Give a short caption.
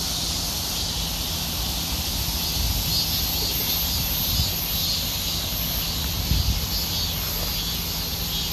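Outdoor background of insects chirping in a fast, steady pulsing rhythm, high-pitched, over a faint steady low hum.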